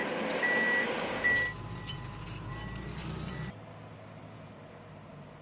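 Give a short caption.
Heavy tracked pile-driving rig running.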